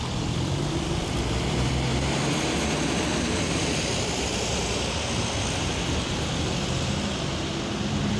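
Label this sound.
truck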